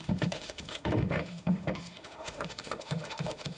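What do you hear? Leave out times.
Clicks and knocks of a BMW E53 X5 outer door handle being worked into place on the door.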